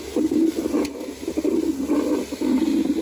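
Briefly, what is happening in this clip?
Kärcher K3 pressure washer spraying through its rotary patio-cleaner attachment onto paving slabs: a loud, steady rush of high-pressure water that starts suddenly and fluctuates as the cleaner moves over the slabs.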